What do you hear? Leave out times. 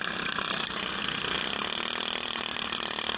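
Several small riding-mower engines running together in a derby heat, rising and falling in speed, with frequent sharp knocks and rattles throughout.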